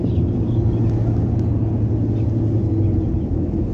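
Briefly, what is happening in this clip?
PAZ-320302-22 bus engine running steadily under way, with road noise, heard from inside the bus cabin.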